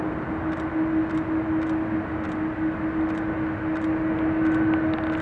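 Boeing 777-200's twin jet engines running at taxi power: a steady whine with a low tone, and higher tones growing a little stronger near the end.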